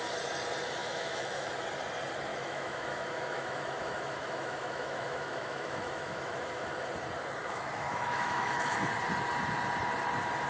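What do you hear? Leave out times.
Electric commuter train pulling out past the platform.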